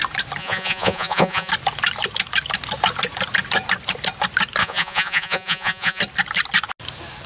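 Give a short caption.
Duck eggs being beaten with a metal spoon in a bowl.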